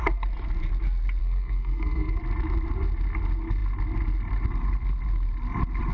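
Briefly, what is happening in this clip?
Riding noise from a mountain bike picked up by a GoPro's microphone: a steady low wind rumble on the mic, with scattered clicks and knocks from the bike rattling as it rolls.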